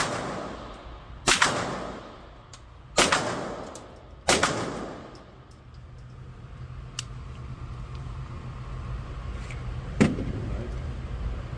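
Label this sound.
suppressed carbine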